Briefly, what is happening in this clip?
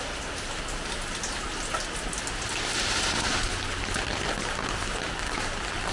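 Steady rain falling and pattering on surfaces, a fine continuous hiss with scattered drop ticks.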